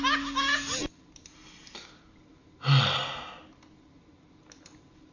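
A rap track plays briefly and cuts off abruptly about half a second in. Around two and a half seconds in comes a loud, breathy sigh, falling in pitch and fading over about a second.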